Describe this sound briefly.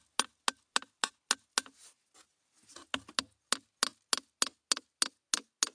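A knife blade cutting into a cardboard box.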